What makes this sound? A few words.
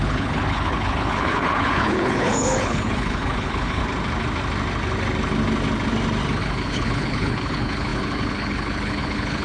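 backhoe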